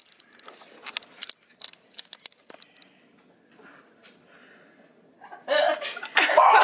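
Hushed room with small scattered clicks of movement and stifled snickering, then, about five seconds in, a sudden loud outburst of voices shouting and laughing.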